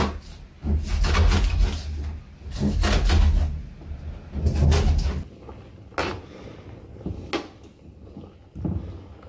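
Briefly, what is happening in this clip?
Kitchen knife chopping green onions on a cutting board: a long run of quick, irregular knocks, each with a dull thump from the board.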